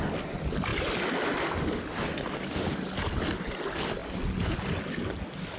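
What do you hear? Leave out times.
Seawater splashing and sloshing.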